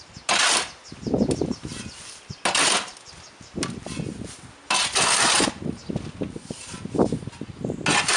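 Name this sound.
shovel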